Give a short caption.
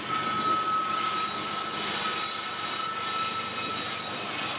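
Freight train rolling past with steady high-pitched wheel squeal over the rumble of the cars.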